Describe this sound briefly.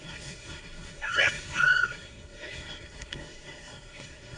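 Harnessed Alaskan sled huskies making faint short whines and yips.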